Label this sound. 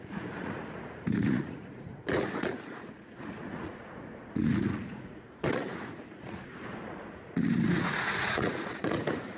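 firework cake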